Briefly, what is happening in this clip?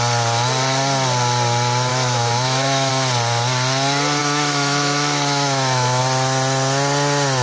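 New NewWest chainsaw with a 22-inch bar cutting through a thick sonokeling (Indonesian rosewood) log, the two-stroke engine held at high revs.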